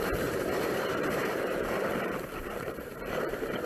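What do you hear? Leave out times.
Skis scraping and carving over packed snow through a series of turns.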